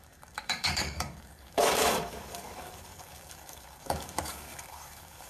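Wooden spoon stirring thick, nearly finished beef curry in a metal pot on the stove, with the curry sizzling. The spoon knocks against the pot around half a second in and again about three and a half seconds in, and its loudest stroke comes about one and a half seconds in.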